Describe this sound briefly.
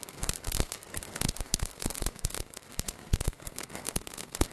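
Fireworks spraying sparks right over and onto the camera: a dense, continuous crackling and popping.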